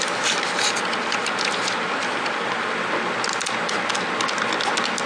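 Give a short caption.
Hard plastic parts of a Robots in Disguise Optimus Prime toy being handled and pressed together: irregular clicks and rattles as the figure's leg is fitted and locked into its boot piece.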